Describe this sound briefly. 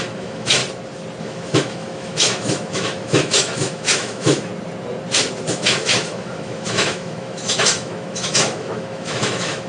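A small long-haired Chihuahua sniffing right at the microphone: quick short sniffs in irregular runs, clicking like a typewriter.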